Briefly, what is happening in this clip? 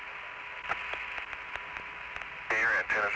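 Apollo air-to-ground radio link.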